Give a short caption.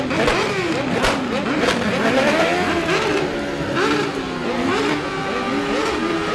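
Several sport motorcycles revving hard during burnouts and spinning donuts, their engine pitch sweeping rapidly up and down over and over.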